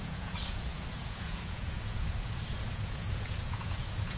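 Steady high-pitched drone of insects over a low rumble, with one brief click near the end.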